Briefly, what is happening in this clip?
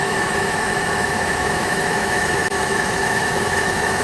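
Metal lathe running under cut, a steady spindle-and-gear hum with the hiss of a carbide tool boring and turning a metal sleeve.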